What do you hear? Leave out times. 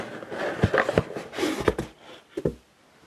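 Cardboard packaging being handled: smaller boxes slid out of a cardboard box and set down, making irregular rustling, scraping and small knocks.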